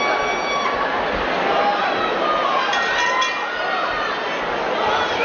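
Boxing ring's end-of-round signal: a steady high tone for about a second that cuts off suddenly, over the hall's crowd noise and shouting. A few sharp clinking strikes with a brief high tone follow about two and a half seconds in.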